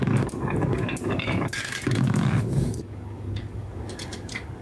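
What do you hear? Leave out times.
Many glass marbles rolling and clattering down a wooden slope and dropping into a plastic toy truck's cargo bed: a dense, continuous rattle of clicks.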